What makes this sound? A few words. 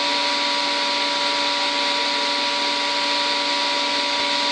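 workshop machine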